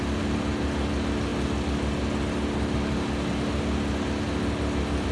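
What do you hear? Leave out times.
Tow-behind wood chipper's engine running steadily.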